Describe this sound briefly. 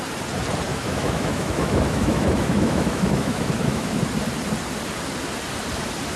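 Steady rain with rolling thunder. The rumbles swell several times.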